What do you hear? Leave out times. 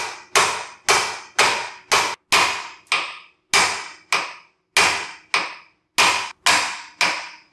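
Hammer blows on the rusty steel spindle at the upper ball joint of a 1956 Chevrolet's front suspension.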